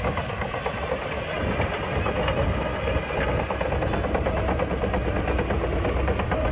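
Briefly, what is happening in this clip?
Heavy diesel earthmoving machinery working.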